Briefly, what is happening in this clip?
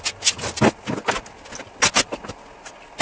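Pneumatic upholstery staple gun firing staples into a recliner's frame: irregular sharp shots, some in quick runs, with knocks and handling of the chair between them.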